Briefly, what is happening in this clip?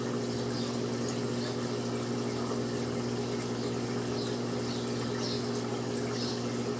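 Aquarium filter running: a steady electric hum under trickling, bubbling water, with scattered faint high ticks.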